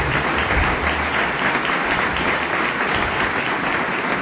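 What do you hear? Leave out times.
Applause from a large seated audience in a legislative chamber.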